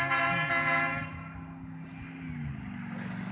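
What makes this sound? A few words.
car horn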